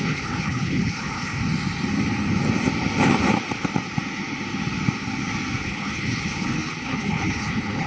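A military band playing a national anthem, faint beneath a steady rushing noise of rain and a parked jet aircraft's engine; a brief louder flurry of knocks comes about three to four seconds in.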